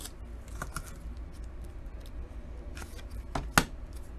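Rigid plastic toploaders and sleeved trading cards being handled: scattered light clicks and plastic rustles, with a sharper pair of clicks about three and a half seconds in.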